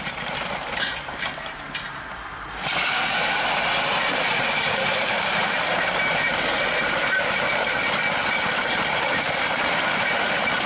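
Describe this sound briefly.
Live-steam 2-inch scale Allchin traction engine: faint hiss and small clicks as its controls are worked.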